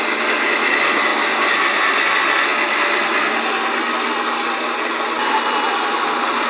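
Yonanas frozen treat maker's electric motor running steadily, its blade grinding frozen blueberries pushed down the chute into soft purée.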